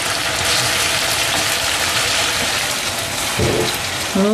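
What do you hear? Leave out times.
Tuna steaks sizzling in oil and lemon-herb sauce in a non-stick frying pan, a steady frying hiss.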